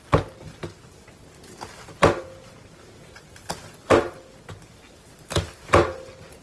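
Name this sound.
dough handling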